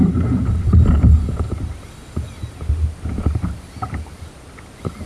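Sea kayak riding rough ocean swell: water splashing and slapping against the hull and paddle, with a heavy low rumble. It is loudest for the first second and a half, then settles to quieter, scattered lapping.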